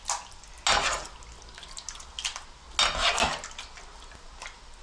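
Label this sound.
ladle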